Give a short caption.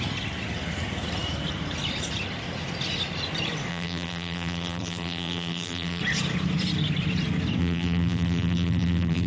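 Caged birds chirping in short, scattered calls, with the low, steady engine noise of vehicles passing on the road.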